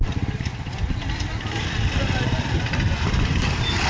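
Hero Honda CBZ 150 cc motorcycle's single-cylinder engine running with an uneven, pulsing low rumble, starting suddenly just after the start.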